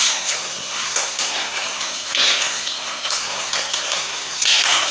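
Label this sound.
rain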